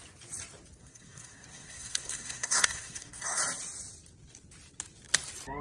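Dry, dead shrub leaves rustling and crackling as the stems are handled and cut back with hand pruning shears, with a few sharp snips.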